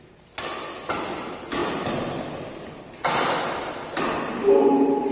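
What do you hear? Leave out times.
Badminton rackets striking a shuttlecock during a fast rally.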